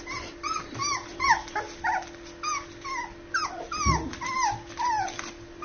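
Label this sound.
puppy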